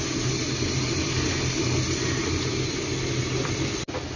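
Steady hiss and faint bubbling of an eggplant and rohu fish-roe mixture simmering with a little water in a pot.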